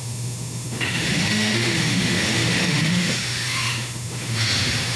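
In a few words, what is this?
aluminium frame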